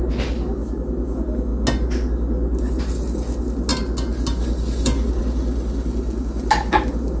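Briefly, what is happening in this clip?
Spatula knocking and scraping against a nonstick frying pan of frying pancakes: a few separate clicks.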